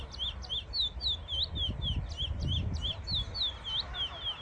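Caged young male twatwa (large-billed seed finch) singing: a fast string of short, falling whistled notes, about three to four a second.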